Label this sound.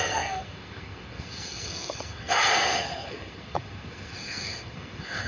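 breathing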